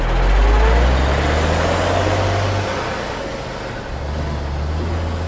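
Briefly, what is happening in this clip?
Truck driving noise: a steady rumble and hiss.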